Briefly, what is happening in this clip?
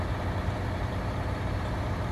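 KiHa 183 series diesel railcar idling at a standstill: a steady engine drone, with what seems to be its onboard generator running as well.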